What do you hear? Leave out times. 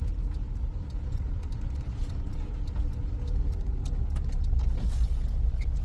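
A car driving: a steady low engine and road rumble, with light rattling and clicking over it.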